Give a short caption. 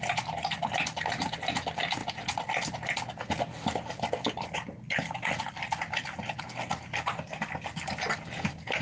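A dog eating from a plastic tub: a continuous run of quick, irregular wet chewing, licking and smacking clicks as it works through chicken, celery and broth-soaked brown rice.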